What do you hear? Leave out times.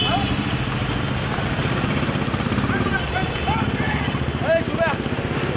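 Road traffic.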